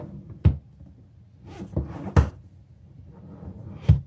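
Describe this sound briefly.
Cardboard retail headphone box being unwrapped and handled on a tabletop.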